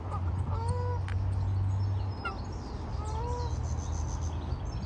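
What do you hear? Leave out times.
A water bird calling.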